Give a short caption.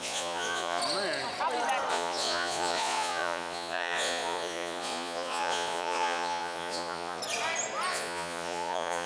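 Basketball game on a hardwood gym floor.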